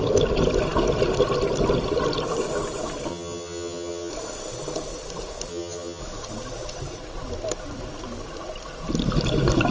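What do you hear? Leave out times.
Scuba diver breathing through a regulator underwater.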